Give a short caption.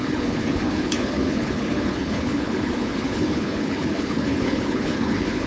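Steady rumbling hiss from a pan of scrambled egg and vegetables being stir-fried on an electric hob.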